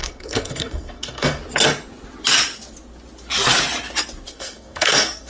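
Hard plastic clacks and knocks as the body of a Redcat SixtyFour RC lowrider is handled and pressed down onto its magnet-mounted chassis: about five sharp knocks spread over the few seconds, with a brief scuffing rustle about two-thirds of the way in.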